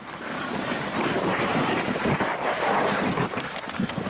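A 4x4 off-road vehicle working its way over a rocky trail obstacle, its engine and tyres heard through wind buffeting the microphone. The sound is a rough, uneven rushing that swells and fades.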